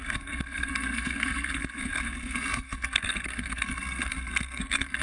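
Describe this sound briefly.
Mountain bike riding over a dirt forest trail: a steady rush and rumble on the bike-mounted action camera's microphone, with many small rattles and knocks from the bike and tyres over the bumpy ground.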